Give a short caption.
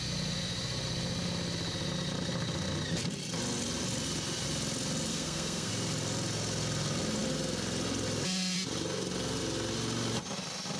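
Cordless drill running under load as a hole saw cuts through the aluminum hull of a jon boat, a steady motor sound broken briefly a couple of times.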